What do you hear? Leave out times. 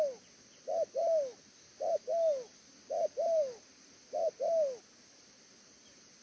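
Spotted dove cooing.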